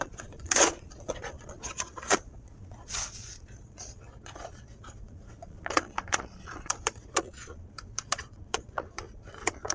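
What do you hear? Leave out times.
Plastic toy packaging crinkling and rustling, with irregular sharp clicks and small taps, as miniature-toy blind packs are handled and opened.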